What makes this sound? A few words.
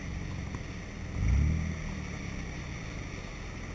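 car engine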